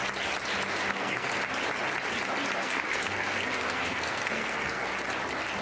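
Audience applauding steadily, a sustained round of clapping from a roomful of people.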